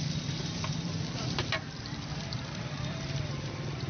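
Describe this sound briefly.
Stir-fry sizzling in a large wok of hot oil, with a metal spatula clacking and scraping against the pan many times.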